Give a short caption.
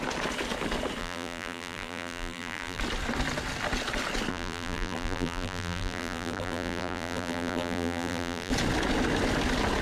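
Mountain bike descending a dirt singletrack: tyres rolling and skidding over dirt and roots, the bike's frame and parts rattling over bumps, and wind rushing over the microphone.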